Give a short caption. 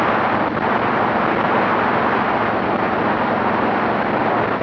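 Motorcycle engine running steadily at highway cruising speed, with heavy wind rushing over the microphone.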